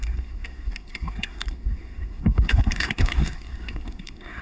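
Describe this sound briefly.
Ice tool picks and crampons striking and biting into waterfall ice in sharp, irregular blows that come in groups of several, with low rumbling on the microphone between them.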